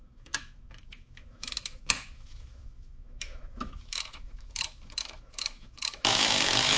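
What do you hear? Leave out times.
Socket ratchet clicking in short, uneven strokes as the high-pressure fuel pump's bolts are loosened.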